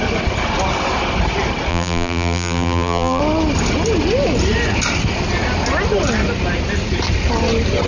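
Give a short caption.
Indistinct voices rising and falling in pitch, heard a few times with gaps, among scattered sharp clicks and knocks.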